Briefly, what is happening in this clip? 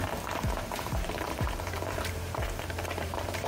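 Thick ketchup-based ginger sauce simmering in a pan: bubbles plopping and popping at an irregular pace over a low steady hum.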